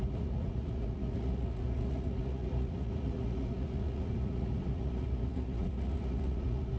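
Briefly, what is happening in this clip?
Running noise inside a TER regional passenger train at speed.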